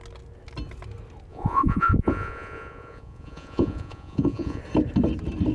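Rusty brake disc rotor being worked onto the wheel hub by hand: metal scraping and knocking against the hub and wheel studs. A brief rising whistle-like squeal comes about one and a half seconds in, and a run of short knocks follows in the second half.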